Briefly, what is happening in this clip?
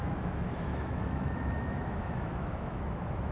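Steady outdoor rumble of vehicle noise.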